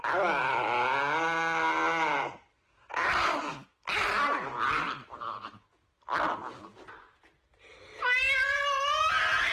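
A dog vocalizing in a string of drawn-out calls. The first is a long call whose pitch bends, followed by several shorter calls, then a higher, wavering howl-like call near the end.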